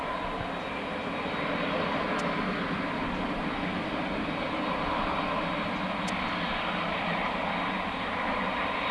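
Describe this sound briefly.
Boeing 767-300 airliner's twin jet engines at idle thrust as it taxis past after landing: a steady rush with a faint whine.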